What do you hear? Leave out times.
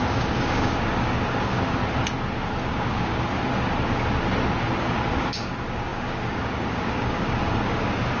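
Steady low background rumble with a hum, broken by a few light clicks.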